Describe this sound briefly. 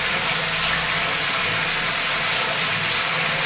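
Water from a bathroom wall tap running at full flow into a brim-full tub, a steady splashing rush as the tub overflows.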